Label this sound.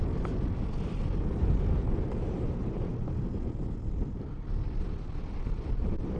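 vehicle horn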